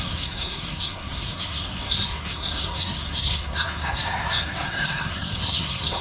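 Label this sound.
chicken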